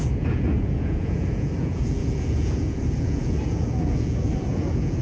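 Tokyo Metro 7000 series subway car running between stations, heard from inside the car: a steady rumble of wheels and running gear on the rails, with a few light clicks.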